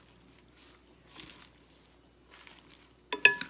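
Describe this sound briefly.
Wooden salad servers tossing lettuce and seaweed salad in a large bowl: soft rustling of the leaves, broken by four sharp knocks of the servers against the bowl that ring briefly.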